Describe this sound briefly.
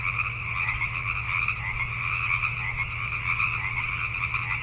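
Dense chorus of many Pacific tree frogs calling over one another without a break, with a low steady hum underneath.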